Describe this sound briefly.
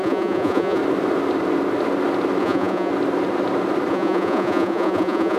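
Steady road and tyre noise with engine hum inside a moving car.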